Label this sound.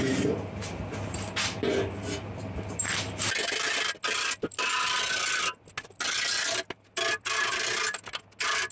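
metal file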